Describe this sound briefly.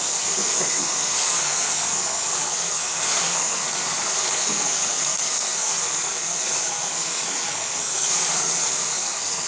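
Tandulja (amaranth) greens with sliced garlic sizzling steadily in hot oil in a kadhai, stirred with a wooden spatula, as the water from the greens cooks off.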